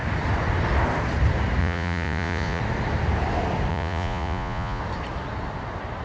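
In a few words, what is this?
wind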